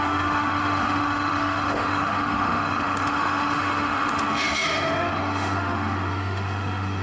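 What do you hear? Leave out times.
John Deere 595D wheeled excavator's diesel engine running steadily under load as it digs and swings sand.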